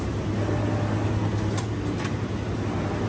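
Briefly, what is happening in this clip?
Paper-sheet collating machine running: steady mechanical clatter and whir with a low hum that drops out and comes back several times, and occasional sharp clicks.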